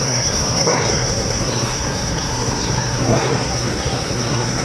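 Insects droning at a high pitch, one unbroken tone, over a low steady hum.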